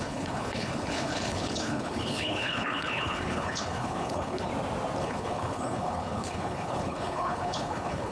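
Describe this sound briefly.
Wild turkey gobblers gobbling, rapid rattling calls heard several times.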